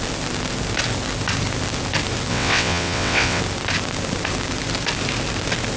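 A series of light, sharp knocks at a fairly even pace of nearly two a second, over the steady hiss and hum of an old film soundtrack.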